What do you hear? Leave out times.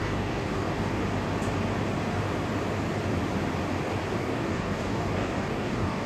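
Steady, loud machinery din of an industrial plant: an even rushing noise over a low hum.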